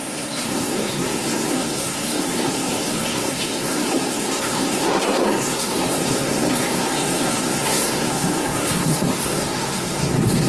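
Vertical engine head surface grinding machine standing switched on, with a steady hissing whir from its motors and hydraulic power pack. A single short, loud knock comes about halfway through.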